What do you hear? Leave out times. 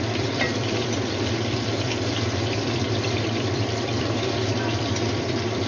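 Steady sizzle of stuffed bitter melon slices frying in oil in a pan, with a low steady hum underneath and light taps of metal tongs.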